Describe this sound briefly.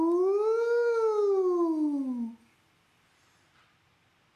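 A man's voice doing vocal siren warm-ups: four separate pitch slides with pauses between them. The first slides down.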